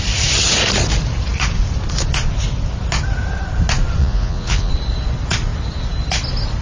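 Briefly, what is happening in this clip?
Outdoor background.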